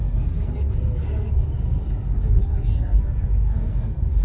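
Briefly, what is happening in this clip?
A steady low rumble of a car's engine and tyres heard from inside the cabin as the car rolls slowly along.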